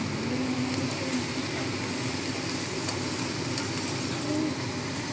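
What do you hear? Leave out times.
Spinach and vegetables sizzling steadily in a pan as they are stirred with a wooden spatula.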